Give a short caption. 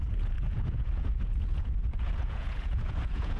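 Steady, heavy wind rumble on the microphone, with small lake waves washing onto a sandy shore.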